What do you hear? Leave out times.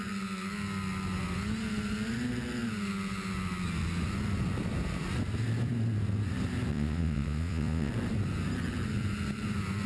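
FPV quadcopter's electric motors and propellers buzzing in flight.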